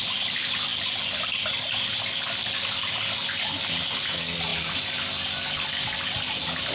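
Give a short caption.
Water splashing and trickling steadily into a small fish pond, falling from a filter's outlet pipe and stirred by aeration bubbles.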